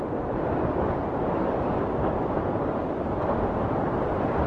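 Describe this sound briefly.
Steady, even rush of wind and ocean surf, with no distinct events.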